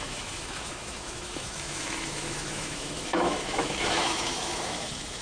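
Strip steak sizzling in a hot Lodge cast iron skillet: a steady frying hiss, with a single clunk a little under three and a half seconds in.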